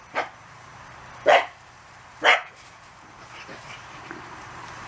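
Pembroke Welsh Corgi barking: three short, sharp barks about a second apart, in the first half.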